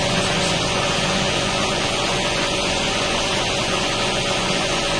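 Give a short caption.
Steady hiss with a faint steady hum beneath it, unchanging and without any distinct events.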